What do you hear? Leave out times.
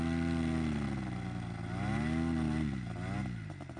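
Paramotor engine running quietly at low throttle.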